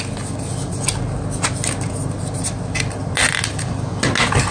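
Hands handling a phone box's small accessory packaging and adapters: quiet rustling with a few short scraping, crinkling clicks, the loudest about three and a half seconds in and again near the end.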